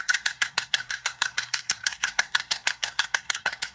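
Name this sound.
whisk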